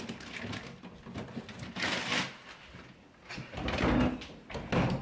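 Rummaging in a refrigerator: rustling and light knocks, a thump about three and a half seconds in, then a sharp, loud thump about four and a half seconds in as the stainless steel fridge door is shut.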